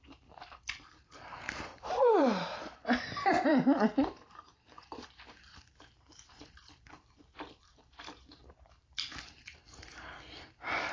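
A person chewing a mouthful of lobster meat close to the microphone, with small wet mouth clicks and lip smacks. About two and three seconds in come two hummed "mmm" sounds, the first falling in pitch.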